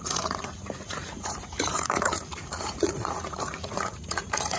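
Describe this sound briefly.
A metal spoon scraping and clinking against a steel pot, with stainless steel dog bowls clattering on the ground in irregular sharp clicks. Dogs eating from the bowls are heard among the clinks.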